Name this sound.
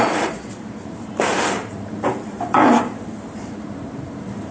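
wire brush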